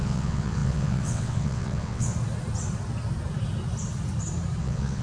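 Outdoor background noise: a steady low rumble with about six short, high-pitched chirps scattered through it.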